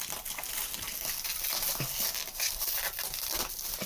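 Clear plastic wrapping on a tightly packed parcel being crinkled and pulled apart by hand: irregular crackling with a couple of louder crackles.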